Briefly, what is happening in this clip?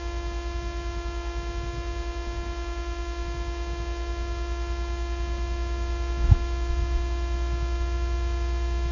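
Steady electrical hum: a low mains buzz with a steady tone above it, unchanging throughout.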